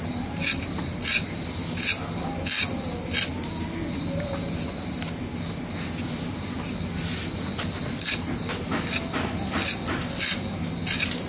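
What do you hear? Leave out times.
Crickets chirring steadily in a continuous high-pitched drone.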